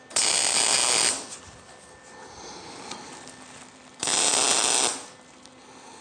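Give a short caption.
Wire-feed (MIG) welder laying tack welds on steel braces.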